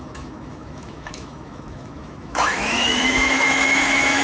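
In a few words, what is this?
hand mixer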